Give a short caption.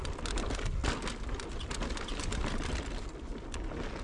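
Mountain bike descending a dirt forest trail at speed: the tyres rumble and crackle over the dirt and roots and the bike rattles, with wind noise on the camera's microphone and a few brief lulls.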